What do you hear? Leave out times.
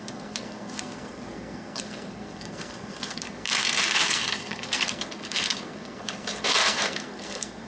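Plastic packaging crinkling and rustling in several separate bursts as carrots are taken out and added to a crock pot.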